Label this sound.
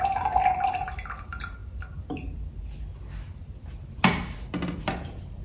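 pouring water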